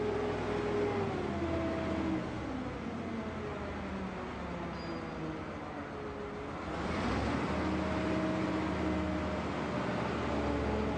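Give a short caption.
Mobile crane's diesel engine running as it moves a bundle of tires hung from its hook.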